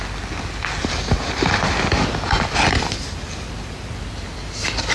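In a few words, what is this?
packaging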